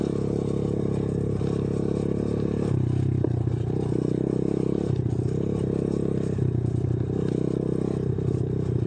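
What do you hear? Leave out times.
125 cc pit bike's single-cylinder four-stroke engine running under way, heard close from the rider's seat, the revs dipping and rising again several times as the throttle is eased and reopened.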